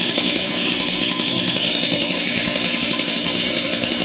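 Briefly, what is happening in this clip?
Stihl two-stroke petrol cut-off saw idling steadily, not yet cutting.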